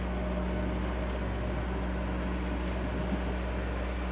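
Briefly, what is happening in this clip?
Sailboat's inboard engine running steadily while motoring, a low even hum heard from inside the cabin.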